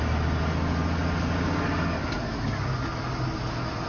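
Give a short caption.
Heavy diesel truck engine running under way, heard inside the cab of a Cat road-train prime mover.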